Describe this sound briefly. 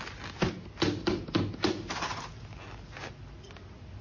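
Rubber balloons being handled and squeezed, squeaking, with scattered sharp clicks.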